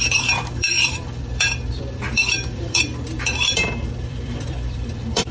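A ceramic plate clinking against a stainless steel pot as chopped onions are tipped and knocked off it into the pot: a string of sharp, ringing clinks, about seven in all.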